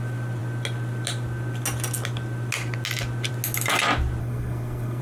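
Small scattered clicks and taps of a plastic Lego plate and a steel brick separator tool being handled, with a short clatter about four seconds in as they are set down on a wooden workbench.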